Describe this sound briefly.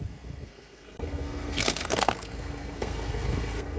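Hard plastic toys cracking and snapping under a car tyre rolling over them on asphalt, a string of sharp cracks over the low rumble of the tyre and car.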